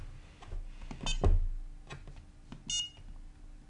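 ISDT T8 battery charger's key beeps as its control wheel is pressed to stop the charge: four short high beeps, the one about three seconds in the longest, with dull knocks of the presses.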